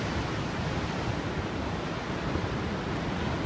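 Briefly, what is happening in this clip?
Steady rush of ocean surf breaking against rocks, with a low rumble of wind on the microphone.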